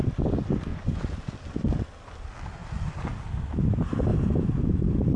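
Wind buffeting the microphone in uneven gusts, heavier in the second half. Under it is the low sound of a Ford sedan moving slowly on a sandy dirt track.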